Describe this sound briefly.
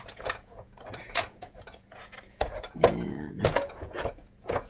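Irregular clicks, taps and knocks from the plastic housing of a Bose Acoustic Wave CD3000 being handled as its cables are plugged back in and the top section is closed onto the base.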